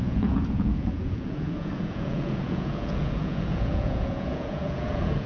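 Street traffic: passing cars and a truck make a steady low rumble of engines and tyres.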